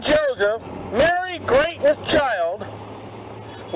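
A street preacher's voice shouting in loud, drawn-out phrases that rise and fall in pitch. It breaks off about three seconds in, leaving a low steady hum underneath.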